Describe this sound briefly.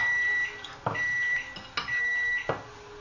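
Microwave oven beeping.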